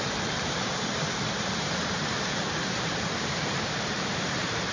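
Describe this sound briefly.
Waterfall in high flow after heavy rain: a steady, even rush of muddy floodwater pouring over a rock ledge.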